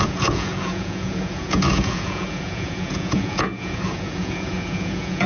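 Kitchen knife chopping on a cutting board: a handful of sharp, irregularly spaced knocks of the blade striking the board, over a steady low hum.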